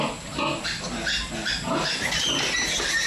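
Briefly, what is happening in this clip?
Pigs grunting in short, repeated grunts.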